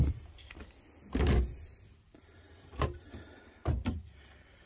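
A series of about five separate knocks and scrapes, like things being handled or bumped. The loudest and longest, a scraping thud, comes about one and a half seconds in.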